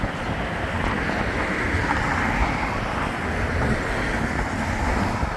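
Wind buffeting the microphone: a steady, gusty low rush.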